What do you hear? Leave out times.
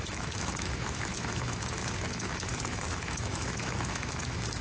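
Rainstorm: rain falling steadily.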